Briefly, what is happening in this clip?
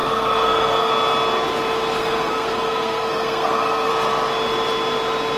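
Pulse MIG welder laying a bead on a steel bracket.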